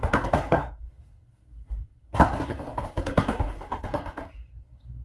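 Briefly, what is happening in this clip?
Bedding being handled.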